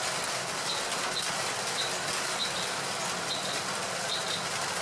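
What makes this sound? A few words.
outdoor ambience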